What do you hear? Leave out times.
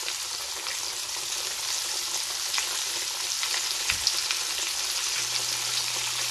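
Flour-dredged chicken wings deep-frying in hot oil.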